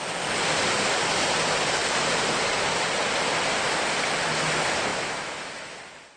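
Surf: small waves breaking and washing up a sandy beach, a steady rushing noise that cuts off suddenly near the end.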